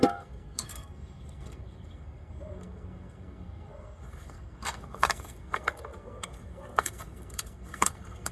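A plastic blister pack of assorted small metal springs being handled and opened: crinkling plastic and sharp clicks of springs, a few at first and then many in the second half.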